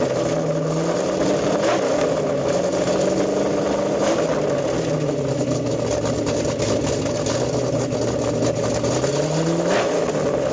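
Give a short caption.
1932 Ford coupe street rod's engine revved in a series of quick blips, its pitch rising and falling again and again.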